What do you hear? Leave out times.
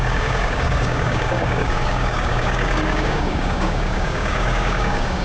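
Ford Ranger Raptor pickup's engine running steadily at low revs as the truck crawls over rough forest ground, with one brief knock late on.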